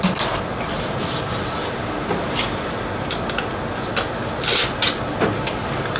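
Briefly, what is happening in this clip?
Handling of a sticky-backed paper template: scattered short paper rustles and light clicks as it is peeled from its backing and pressed onto a board.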